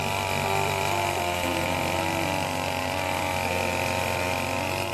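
Backpack brush cutter engine running steadily at working speed while cutting grass, its pitch dipping slightly about one and a half seconds in as the load changes.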